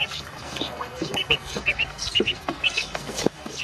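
Ducklings peeping: many short, high chirps, often in quick pairs, with light taps and knocks scattered among them.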